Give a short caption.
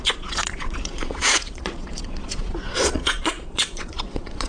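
Close-miked eating of a soy-marinated raw crab: crab shell crunching and cracking between the teeth, with chewing, as a rapid irregular run of sharp crackles.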